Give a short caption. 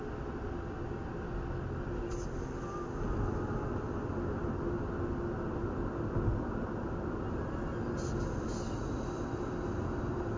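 Steady road and engine rumble inside a Mercedes car's cabin at motorway speed, with a few faint ticks.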